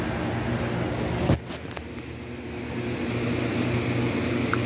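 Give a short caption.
A steady mechanical hum with several held low tones, like a fan or air conditioner running.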